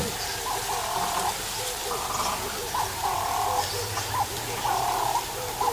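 A chorus of repeating wild animal calls: a low, short call about three times a second, under longer, higher calls that come roughly every second and a half.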